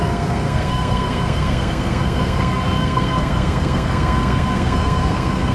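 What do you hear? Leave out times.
Fendt 516 Vario tractor driving a front-mounted Dalen snow blower at work, a steady loud engine rumble with a high whine on top as the blower throws snow into a dump truck.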